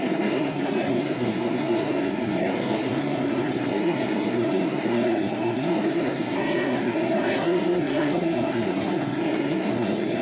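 Steady background hum made of several constant tones over a light hiss, with a few faint brief higher sounds about six to eight seconds in.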